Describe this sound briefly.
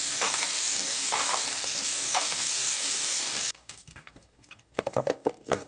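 Kitchen tap running into a stainless steel sink as food is rinsed under the stream, in three long stretches. Between them the tap is off and there are scattered knocks and handling noises of dishes and food.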